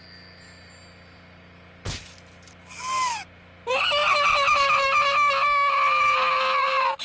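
A girl's long, loud scream of fright, held on one high pitch for about three seconds from about three and a half seconds in, breaking off and starting again just before the end. Before it come a thump and a short swooping tone.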